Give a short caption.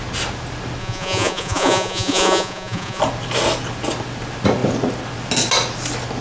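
Eating noodle soup: green chopsticks clicking and scraping against a stainless steel pan in many short, sharp ticks.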